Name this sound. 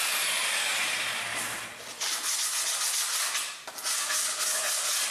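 jigsaw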